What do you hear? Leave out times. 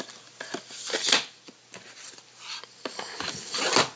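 Plastic DVD cases slid one by one into a cardboard slipcase box: scraping and rustling.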